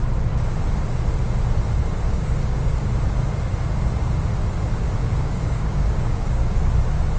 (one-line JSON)
{"title": "Ascolto il tuo cuore, città. I listen to your heart, city. Several chapters **SCROLL DOWN FOR ALL RECORDINGS** - Easter Stille Nacht 433 in the time of COVID19 Soundscape", "date": "2020-04-13 03:34:00", "description": "\"Easter Stille Nacht 4'33\" in the time of COVID19\" Soundscape\nChapter LXIII of Ascolto il tuo cuore, città. I listen to your heart, city\nMonday April 13th 2020. Fixed position on an internal terrace at San Salvario district Turin, thirty four days after emergency disposition due to the epidemic of COVID19.\nStart at 3:34 a.m. end at 3:39 a.m. duration of recording 4’33”", "latitude": "45.06", "longitude": "7.69", "altitude": "245", "timezone": "Europe/Rome"}